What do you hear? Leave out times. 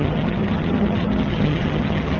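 1985 Suzuki GS 700 ES motorcycle's inline-four engine running steadily at cruising speed, its pitch drifting a little, heard on board under heavy wind and road noise.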